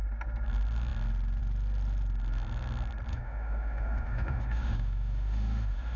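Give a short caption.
Yamaha Grizzly ATV's single-cylinder engine running steadily under way at a cruising pace.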